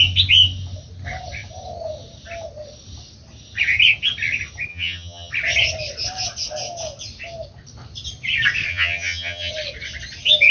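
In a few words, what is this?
birds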